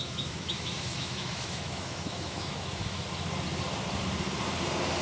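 Steady low rumble, with short high bird chirps repeating about five times a second that stop about two-thirds of a second in.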